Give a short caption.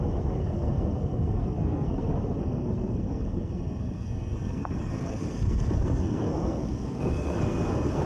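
Motorcycle being ridden along a road: a steady rush of engine and road noise.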